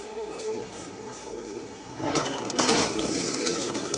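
Liebherr R 930 excavator running with a steady mechanical whine, with a loud, noisy burst of scraping and knocking about halfway through.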